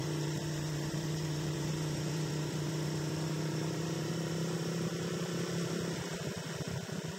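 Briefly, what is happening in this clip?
Motorcycle engine running at a steady cruise, a low even drone.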